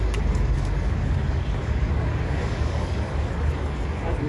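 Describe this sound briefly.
Steady low rumble of street traffic, with indistinct voices over it.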